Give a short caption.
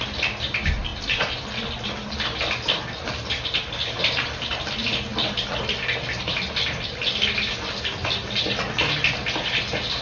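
Hot oil sizzling around a whole flatfish frying in a pan: a steady hiss thick with tiny crackling pops.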